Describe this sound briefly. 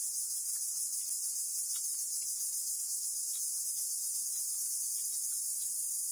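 A loud, steady insect chorus: a dense, high-pitched buzz with a fast flutter. Faint scattered clicks sound beneath it as green papaya is cut against a boti blade.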